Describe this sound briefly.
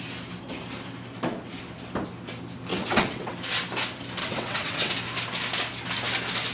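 Irregular clattering and rustling from handling things in a kitchen.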